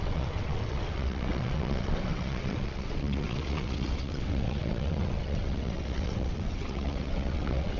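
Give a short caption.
Steady wind buffeting the microphone, with small waves washing against a rocky shore underneath.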